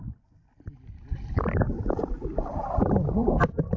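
Lake water heard from underwater: muffled sloshing and gurgling around the submerged microphone, with muffled voices from above the surface. A short near-quiet dip comes about half a second in, and a sharp click comes near the end.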